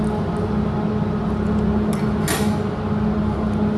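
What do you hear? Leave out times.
A few light metallic clicks and clinks of small kitchen tools, such as scissors, handled on a granite counter.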